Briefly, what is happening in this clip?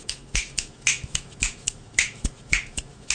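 Hands rubbing together right at the microphone, a dense crackling rustle.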